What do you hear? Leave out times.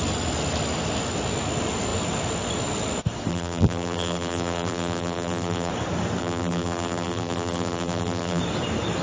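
Outdoor ambience carried by a steady, high-pitched insect trill.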